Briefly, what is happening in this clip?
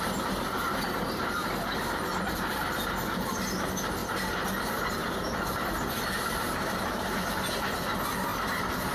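Crawler earthmoving machine working: steady diesel engine with steel tracks clanking and squealing.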